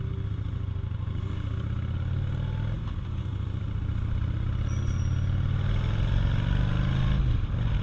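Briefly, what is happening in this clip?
Motorcycle engine heard from the rider's seat, pulling away and accelerating up through the gears, its pitch climbing several times with breaks between shifts.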